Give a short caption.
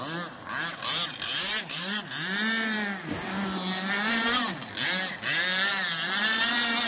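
The 26 cc two-stroke petrol engine of an RC speedboat, running fast on the water. Its note rises and falls again and again as the throttle is worked through turns.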